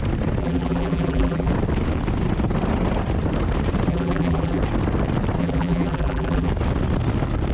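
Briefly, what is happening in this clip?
Steady wind noise on the microphone mixed with the drone of a 2019 Can-Am Ryker Rally three-wheeler cruising at highway speed, about 75 mph.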